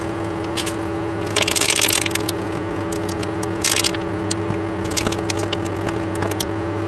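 Brief rustling, crinkling handling noises three times, with scattered light clicks, over a steady low hum.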